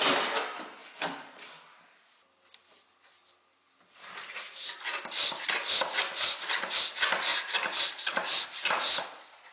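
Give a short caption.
Metal exhaust pipes and their springs clattering and scraping as the snowmobile's expansion chambers are worked loose. After a pause comes a quick, steady run of squeaky strokes from a hand-pumped Liquivac fluid extractor, drawing coolant out of the engine's head.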